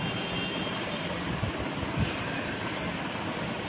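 Steady, even background noise with no distinct events, like a fan or motor running in the room.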